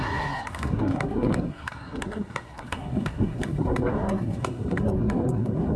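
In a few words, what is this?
outdoor ambience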